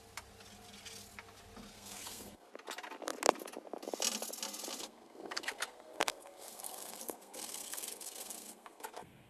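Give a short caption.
Bristle paintbrush rubbing and scrubbing oil paint onto a canvas in repeated, uneven strokes.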